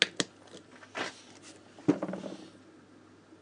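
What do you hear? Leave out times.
Irregular clicks and light metallic clatter of hand tools and small engine parts being handled during reassembly of an AM6 moped engine, around the water pump housing.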